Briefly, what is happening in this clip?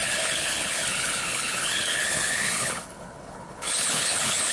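Traxxas Summit 1/10 RC truck's electric motor and drivetrain whining, the pitch rising and falling with the throttle as it drives.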